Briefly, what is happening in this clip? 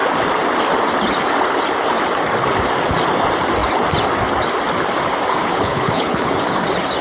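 Shallow village stream running steadily through a stone-walled channel, a continuous rushing of water over small riffles.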